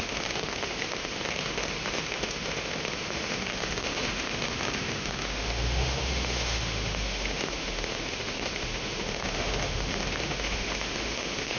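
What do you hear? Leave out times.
Steady rain falling, an even hiss dotted with the ticks of single drops striking a surface.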